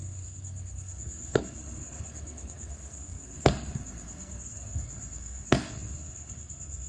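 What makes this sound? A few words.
fireworks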